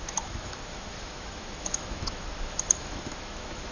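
Computer mouse button clicks, faint: three quick press-and-release double clicks, about a third of a second in, about two seconds in and near three seconds in.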